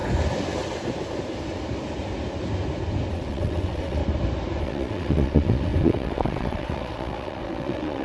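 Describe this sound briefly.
Freight train's cars, covered hoppers and tank cars, rolling past with a steady rumble of wheels on the rails.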